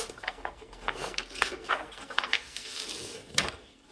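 Rustling of a diamond painting canvas and its protective cover sheet as they are folded back and smoothed flat by hand, loudest at the very start, with a sharp tap about three and a half seconds in.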